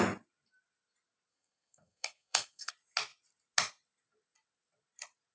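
A knock just after the start as a bottle is set down on the table, then a metal spoon and fork clinking against a ceramic bowl of chicken porridge as it is stirred: about six quick clinks in two seconds, and one more a little later.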